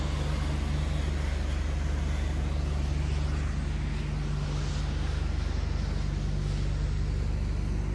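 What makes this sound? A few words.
truck engine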